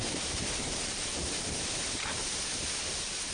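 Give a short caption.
Storm wind buffeting a snow-covered tent, heard from inside.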